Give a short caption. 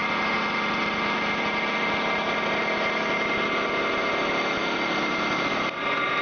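CNC wood-turning lathe running, its spindle spinning a wooden baseball-bat blank while the cutter shaves it. It makes a steady machine whine of several tones over a hiss of cutting.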